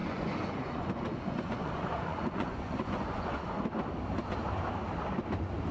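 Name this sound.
steam train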